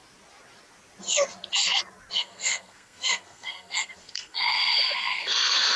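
A woman's breathy mouth sounds, made as if a sheep puppet were sucking at its baby bottle. A run of about ten quick puffs and smacks starts about a second in, then a longer wheezy breath follows near the end.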